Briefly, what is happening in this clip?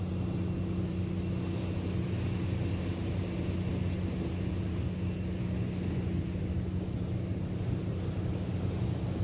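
Ship's engine and propeller running steadily, a low even hum in several tones, over the rushing of the wake churned up at the stern.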